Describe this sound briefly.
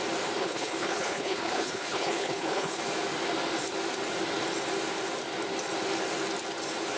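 Electric fan in a cardboard box running steadily with a constant hum, blowing air up through a metal sieve of green coffee beans that rattle and tick against the mesh as the loose parchment shells are winnowed out.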